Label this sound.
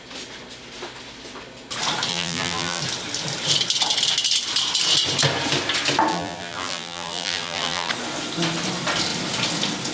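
water tap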